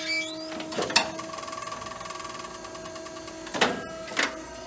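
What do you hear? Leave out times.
Steady machine hum from a powered Zed Industries die cutter.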